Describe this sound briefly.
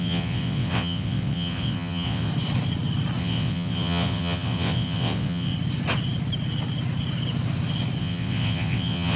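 Insects chirping in a steady, rapid pulse over a steady low hum, with scattered rustles and snaps of dry rice stalks being gathered by hand.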